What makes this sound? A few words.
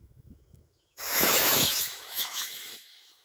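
rocket motor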